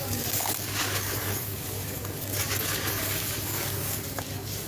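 Dry sand-cement chunk being crushed and crumbled by hand, a gritty crunching with grit and powder pattering into a plastic tub and a sharper crunch about half a second in. A steady low hum runs underneath.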